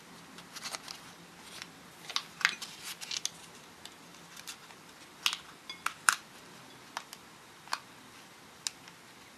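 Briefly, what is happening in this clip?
A paper printing sheet being handled and peeled off a soft, spongy candy pancake: faint, irregular crinkles and small ticks of paper under the fingers, scattered all through.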